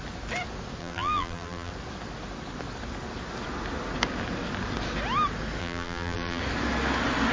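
A three-day-old kitten mewing: three or four short, thin, high mews, each rising and then falling in pitch, spaced a few seconds apart. The last mew, near the end, is the loudest.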